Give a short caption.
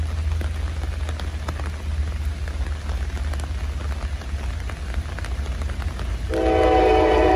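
Steady hiss of pouring rain over a low rumble.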